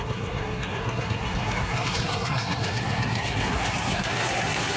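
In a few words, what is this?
diesel train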